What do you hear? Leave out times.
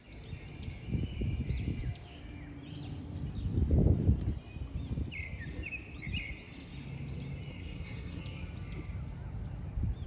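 Birds chirping in quick, continuous runs of short rising-and-falling notes.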